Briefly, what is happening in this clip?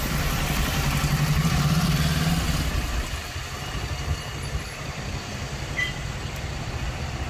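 Road traffic on a busy town street.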